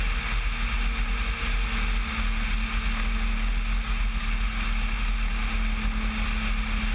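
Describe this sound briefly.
Electric motor and propeller of a radio-controlled Cessna 185 floatplane model in flight, a steady drone with a rush of air.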